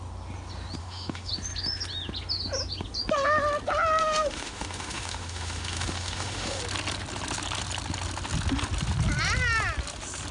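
Small birds chirping in quick high notes for a couple of seconds, over a steady low rumble. A child's voice is heard briefly near the end.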